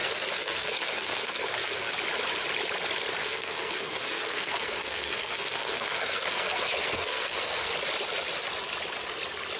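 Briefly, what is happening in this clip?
Small garden bowl fountain running.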